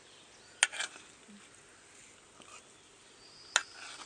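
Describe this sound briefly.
Metal spoons clinking against a metal serving tray and ceramic plates while stuffed baked potatoes are served and eaten: about seven sharp, separate clinks.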